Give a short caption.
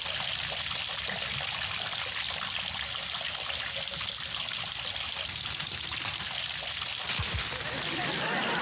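Water from a leaking roof trickling and dripping steadily.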